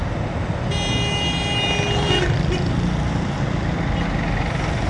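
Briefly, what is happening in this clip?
City street traffic heard from a moving motorcycle: a steady engine and road rumble.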